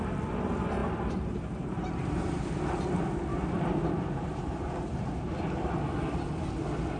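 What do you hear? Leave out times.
Jet engines of a departing Boeing 767 airliner climbing out after takeoff: a loud, steady, rumbling roar.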